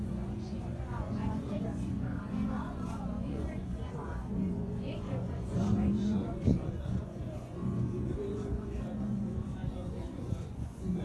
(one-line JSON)
{"title": "Herman Costerstraat, Den Haag, Nizozemsko - DE HAAGSE MARKT.", "date": "2020-04-06 14:14:00", "description": "THE HAGUE MARKET. A GOOD START FOR A DAY IN THE HAGUE. Market, The Hague.", "latitude": "52.06", "longitude": "4.30", "altitude": "2", "timezone": "Europe/Amsterdam"}